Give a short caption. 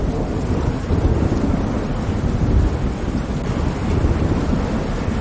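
Steady heavy rain with low thunder rumbling, swelling and fading several times.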